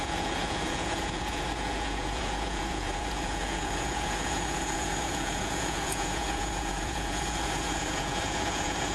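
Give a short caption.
Large farm tractor's diesel engine running steadily.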